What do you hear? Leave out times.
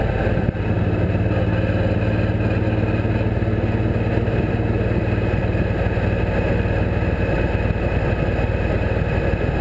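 Suzuki Boulevard C90T cruiser's big V-twin engine running steadily at highway speed, with wind rush, heard from on the bike.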